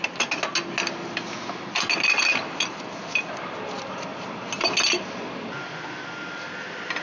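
Steel bracket pieces clinking and knocking against metal as they are handled and taken off between the cylinder head and the exhaust manifold of a marine diesel engine. The sound is scattered light metallic clinks with a brief ring, coming in several short clusters.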